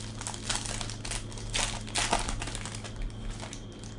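Clear plastic around a trading card crinkling in irregular rustles as the card is handled and slid free, loudest about one and a half seconds in. A faint steady hum lies underneath.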